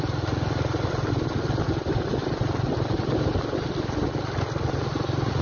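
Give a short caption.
Small motorcycles riding along a track.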